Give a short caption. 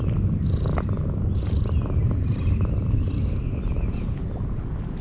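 Orange tabby cat purring steadily as it is stroked, a continuous low rumble close up.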